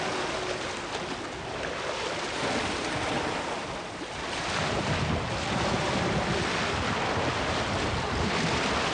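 Small lake waves washing against a stony shore, with wind buffeting the microphone. The wash surges louder about halfway through and again near the end.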